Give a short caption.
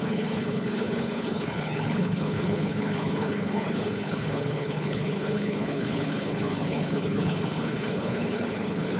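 Antique farm tractor's engine running steadily at low speed, with no revving.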